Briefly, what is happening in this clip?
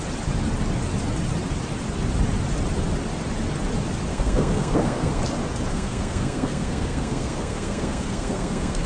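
Steady rain with thunder.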